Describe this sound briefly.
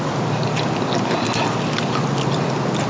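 Fox squirrel chewing food: faint, irregular small clicks and crunches over a quiet hiss.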